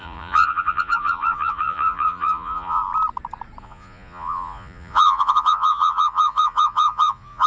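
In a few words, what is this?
zebra dove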